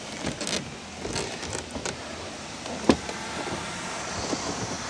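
Steady background noise with a few scattered light clicks and knocks, the sharpest about three seconds in.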